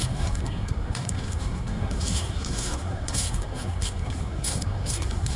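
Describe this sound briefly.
Gritty succulent soil mix scraping and crunching as a plastic scoop pokes and presses it into a small pot around the plant. It comes in several short scratchy bursts.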